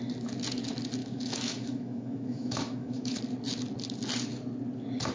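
Wooden rolling pin rolling and pressing polymer clay flat on a tabletop: scattered rubbing and scraping, with three sharp knocks a few seconds apart.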